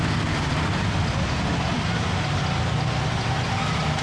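Steady background noise of road traffic: a constant low rumble under an even hiss, with no animal calls standing out.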